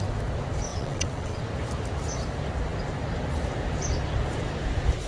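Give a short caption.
Wind rumbling steadily on the microphone.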